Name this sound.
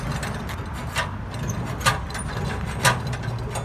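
vehicle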